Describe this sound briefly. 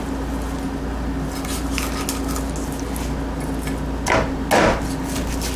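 Meat cleaver chopping a skinned squirrel carcass on a wooden cutting board.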